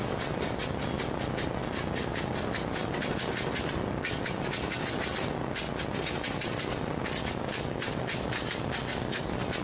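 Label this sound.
percussion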